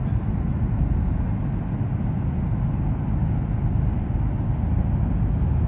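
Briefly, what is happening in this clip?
Steady low rumble of funfair background noise from distant ride machinery.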